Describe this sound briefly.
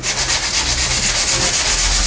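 Sanding sponge rubbed by hand over a plastic motorcycle fairing in quick strokes.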